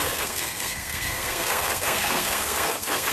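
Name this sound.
water spray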